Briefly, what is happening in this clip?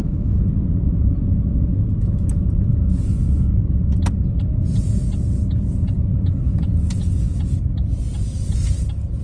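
Car road noise and engine rumble from inside a moving car, steady and low, with scattered light clicks and brief hissing swells.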